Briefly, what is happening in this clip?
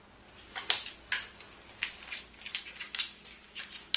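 A corgi's claws clicking and tapping on a hardwood floor as the dog walks and turns about.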